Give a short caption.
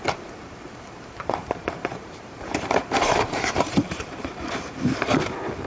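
A small cardboard box with a paper insert and a clear plastic bag being handled.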